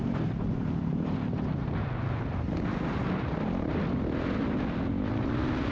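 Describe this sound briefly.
Motocross bike engine at race pace, its pitch rising and falling as the rider works the throttle and gears. It is heard up close from a helmet-mounted camera.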